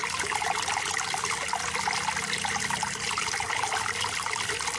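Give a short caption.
Small shallow brook trickling and babbling steadily over stones and through grass, with a couple of brief sharp clicks.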